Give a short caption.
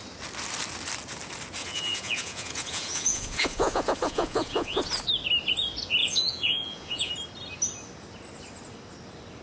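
Small birds chirping in short, scattered calls over a dense, crackling rustle.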